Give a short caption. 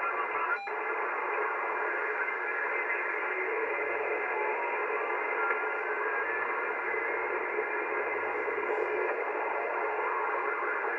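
AOR AR-8600 communications receiver in lower sideband on the 80-metre band, playing steady band noise with faint whistles from carriers as the dial is tuned slowly upward.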